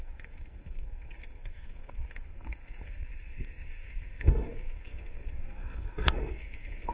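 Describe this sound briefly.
Underwater sound picked up by a camera in a waterproof housing.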